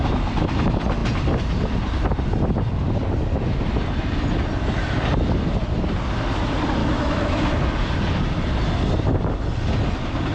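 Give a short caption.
Double-stack container freight train passing at close range: a steady, loud rumble of its well cars' wheels rolling over the rails.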